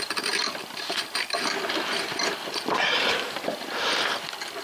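Steel timing gears in an open Lifan 20 hp engine crankcase clicking and rattling as a shaft is turned by hand to bring the timing marks on the teeth into line, with soft rustles around three and four seconds in.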